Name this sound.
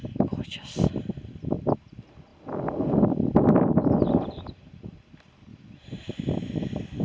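wind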